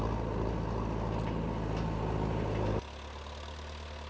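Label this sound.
tractor engine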